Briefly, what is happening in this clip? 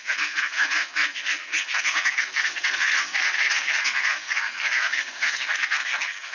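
A crowd of mallard ducks quacking continuously, many birds calling over one another with no break.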